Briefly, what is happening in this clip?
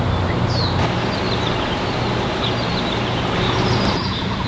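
Outdoor morning ambience: many small birds chirping over a steady background hum.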